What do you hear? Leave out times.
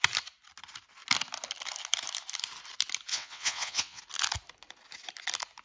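Parchment paper crinkling and crackling in quick irregular clicks as it is folded and creased by hand into fortune-cookie shapes.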